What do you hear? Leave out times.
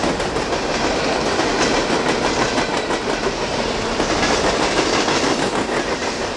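Norfolk Southern freight train's hopper cars rolling past at speed: a continuous rumble and rattle of steel wheels on rail, with repeated clickety-clack as the wheels cross the rail joints.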